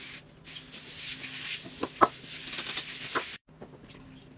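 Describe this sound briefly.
Gritty hissing and scraping from scrubbing and pouring cleaning powder in a toilet bowl, heard in short pieces that start and stop abruptly at cuts.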